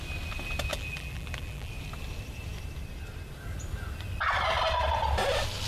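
An Eastern wild turkey gobbler gobbling once about four and a half seconds in: a loud rattling call lasting about a second.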